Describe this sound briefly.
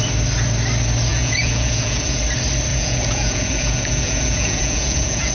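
A steady low machine drone with scattered faint high chirps over it.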